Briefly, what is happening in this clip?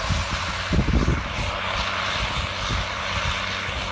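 John Deere 7700 tractor's six-cylinder diesel engine working steadily under load while pulling a seven-furrow reversible plough: a steady low drone, with a few gusts of wind buffeting the microphone.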